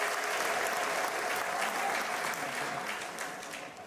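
Theatre audience applauding, a dense patter of many hands clapping that dies away near the end.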